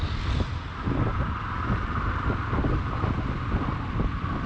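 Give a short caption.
Yamaha XTZ 250's single-cylinder engine running under way in city traffic, with road and wind noise.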